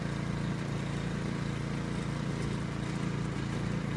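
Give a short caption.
Ride-on lawn mower engine running at a steady speed while the mower is driven over grass.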